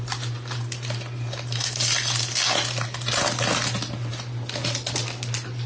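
A foil trading-card pack, 2024 Bowman Baseball, being torn open and crinkled by hand. The crackling is loudest about two and a half seconds in. A steady low hum runs underneath.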